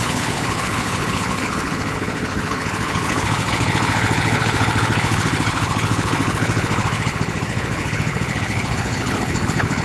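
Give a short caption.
Small engine idling steadily.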